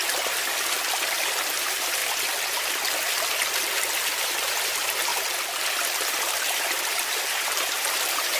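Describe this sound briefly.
Shallow brook tumbling over rocks in small cascades: a steady, even rush of water with a bright splashing hiss and little low rumble.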